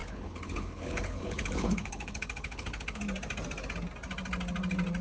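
Tractor diesel engine running with a fast, even mechanical chatter over a low rumble. About three and a half seconds in, a steady low tone joins it.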